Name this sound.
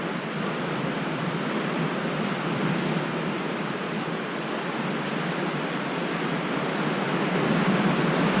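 surf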